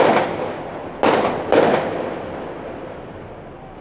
Rende 2nd Rd., 桃園市八德區 - Fireworks and firecrackers
Fireworks and firecrackers, traffic sound
Zoom H2n MS+XY
Taoyuan City, Taiwan, 1 March 2018, 21:57